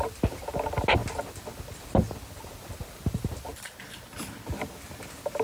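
Sparrows pecking birdseed on a concrete balcony floor: irregular light taps and knocks, the sharpest about one and two seconds in.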